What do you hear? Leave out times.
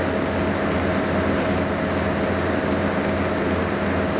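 A sightseeing boat's engine running steadily under way: a loud, constant drone with a steady hum and a low, even throb, over a hiss of water and wind on deck.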